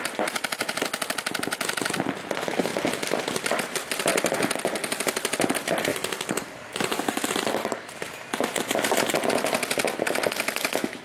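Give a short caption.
Paintball markers firing in rapid strings of shots, several guns at once, with a few short lulls.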